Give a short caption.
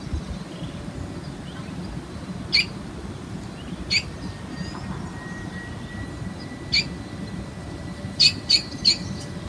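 Barn swallow chirping.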